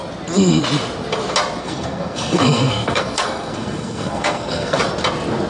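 Weight stack of a Nautilus Nitro leg extension machine clinking and knocking as the plates rise and fall through repetitions. A strained grunt, falling in pitch, comes from the lifter about three times, once per hard rep.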